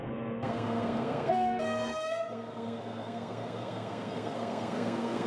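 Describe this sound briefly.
DR class 118 (V 180) diesel-hydraulic locomotive 118 552-9 running as it pulls a passenger train out.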